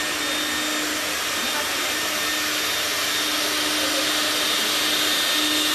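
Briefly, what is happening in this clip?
ECOPRO upright walk-behind floor scrubber running while it scrubs a wet concrete floor: a steady motor whine over a high suction hiss, swelling slightly now and then.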